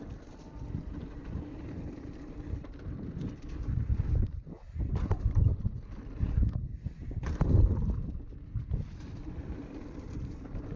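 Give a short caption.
Ragley Blue Pig hardtail mountain bike ridden down a dirt trail.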